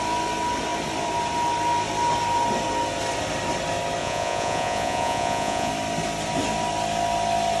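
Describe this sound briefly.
Electric tomato-pollination cart with its blower running steadily, blowing air over the plants to shake the flowers: a whine of several steady tones over a rushing hiss of air.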